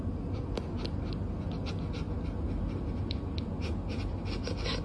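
A cat's paws scratching and rubbing on a dresser top: a series of short, light scrapes that come thicker in the second half, over a steady low rumble.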